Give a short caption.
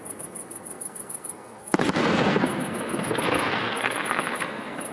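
Fireworks display.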